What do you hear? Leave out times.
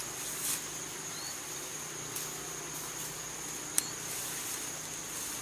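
Insects droning steadily on one high note, with a few short rising chirps and a couple of brief rustles.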